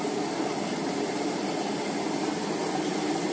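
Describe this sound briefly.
Electric grape crusher-destemmer running steadily as grapes are fed into it, its motor and drum making a constant loud noise.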